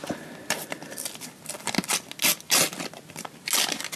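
A Panini sticker packet being torn open by hand: a run of crackly rips and crinkles of the wrapper, starting about a second in and loudest near the end.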